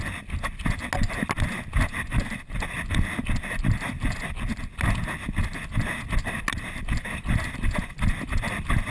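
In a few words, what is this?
footsteps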